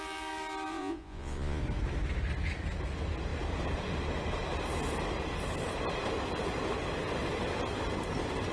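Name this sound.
train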